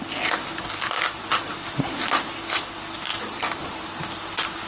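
Green plantain skin being pried and torn away from the fruit by gloved fingers: a run of short, irregular crackles and snaps, about three a second.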